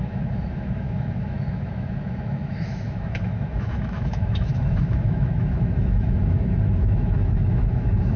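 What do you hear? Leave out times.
Low road and tyre rumble heard inside a Tesla's cabin while it drives slowly, with no engine note.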